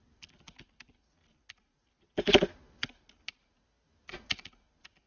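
Typing on a computer keyboard: scattered keystroke clicks, with two denser clusters of keystrokes about halfway through and near the end.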